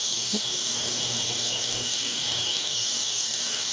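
Ultrasonic cleaner running: a steady high-pitched hiss from its bath as it cleans, with a faint low hum underneath.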